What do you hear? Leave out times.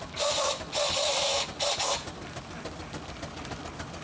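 Fowler steam roller under way.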